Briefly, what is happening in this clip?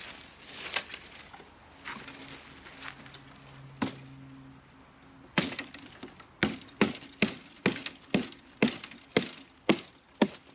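Wood being chopped or split with a blade.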